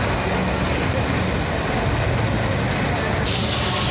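Steady outdoor background noise: a low rumble and hiss with faint voices. A brighter hiss comes in about three and a half seconds in.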